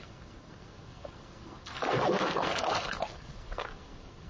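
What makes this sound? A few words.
mud splashing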